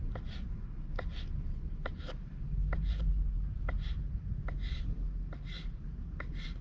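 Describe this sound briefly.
Kitchen knife chopping boiled eggs on a wooden cutting board.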